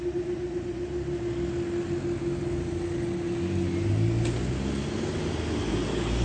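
Railway level crossing warning alarm sounding one steady tone, which stops with a click about four seconds in. A low rumble then grows as the barriers start to lift.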